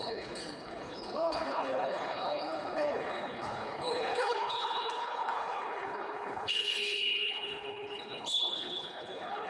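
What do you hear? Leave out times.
Basketball game in a large sports hall: the ball bouncing on the hardwood floor and players' voices calling out, echoing in the hall.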